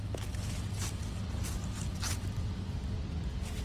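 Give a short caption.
A steady low rumble of outdoor background noise.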